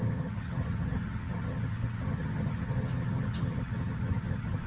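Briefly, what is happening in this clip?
Steady low hum with no speech, broken a few times by faint short clicks.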